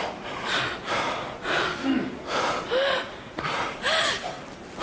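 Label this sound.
breathing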